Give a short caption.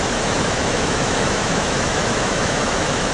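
Brugent river in flood, muddy water rushing and churning over boulders and a low fall, a loud, steady rush of white water.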